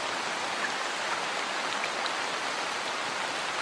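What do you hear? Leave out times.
Steady heavy rain, an even hiss with scattered sharper drop hits.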